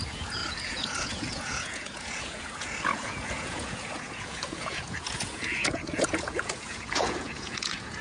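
Waterfowl calling in short, scattered calls, with a few sharp clicks between them. The calls come thicker in the second half.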